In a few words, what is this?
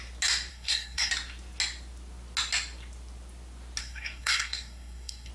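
spoon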